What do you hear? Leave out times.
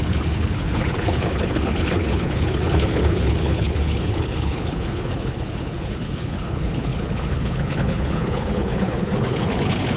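Automatic car wash spraying water over the car, heard from inside the cabin as a loud, steady rush of water with a low rumble.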